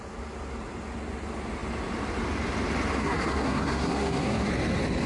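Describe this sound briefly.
SNCF X 73500-series single-car diesel railcar (X 73604) approaching and passing.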